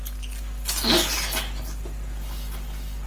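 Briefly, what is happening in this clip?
Wet mouth sounds of someone eating a spicy sauce-covered octopus tentacle: scattered smacks and clicks.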